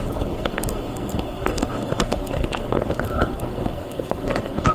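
Shiba Inu puppy gnawing a hard chew held in a hand, its teeth clicking and scraping on it in faint, irregular ticks.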